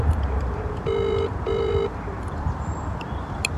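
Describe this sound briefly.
Telephone ringback tone heard through a phone's speaker.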